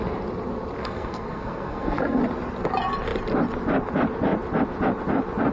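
Honey bees humming around an open hive. From about halfway in, a quick, even run of soft rustling strokes comes in at about three a second and grows louder.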